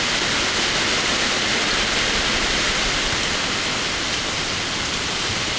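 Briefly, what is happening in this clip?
Steady, even hiss from a night-vision garden camera's microphone.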